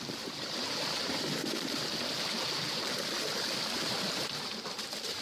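Sea water rushing and splashing steadily along the side of a moving boat's hull while a hooked albacore tuna thrashes at the surface beside it.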